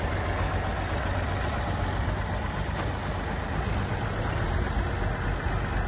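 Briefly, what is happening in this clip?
Cockshutt 1850 tractor engine running, its sound rising and falling a few times.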